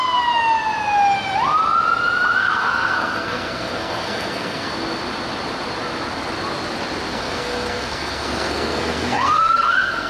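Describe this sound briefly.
Ambulance siren on a Renault Master van ambulance sounding a wail: each cycle rises quickly.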